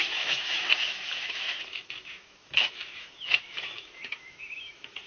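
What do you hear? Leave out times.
A stiff brush scrubbing and scraping against a metal pot.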